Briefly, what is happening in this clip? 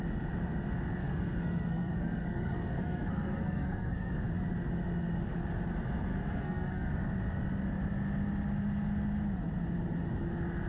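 Motorcycle engine running at road speed under a steady rush of wind and road noise.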